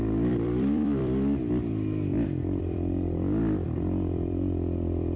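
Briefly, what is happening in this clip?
Single-cylinder sport ATV engine running on a trail ride, its pitch rising and falling again and again with the throttle, with a few brief knocks along the way.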